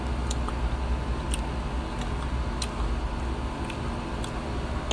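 Soft, scattered mouth clicks and smacks of someone chewing food, about seven over five seconds, over a steady low hum.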